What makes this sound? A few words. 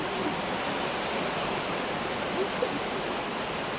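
stream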